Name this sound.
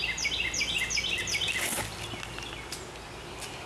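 bird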